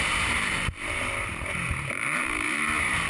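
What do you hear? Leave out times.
Motocross dirt bike engine during a track lap.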